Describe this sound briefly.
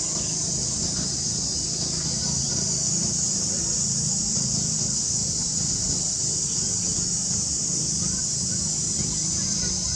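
Steady high-pitched insect chorus droning without a break, with a low rumble underneath.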